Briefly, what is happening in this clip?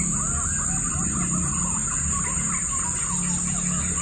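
Forest ambience: insects shrilling in a steady high-pitched drone, with many short whistled bird calls repeating over it and a steady low hum underneath.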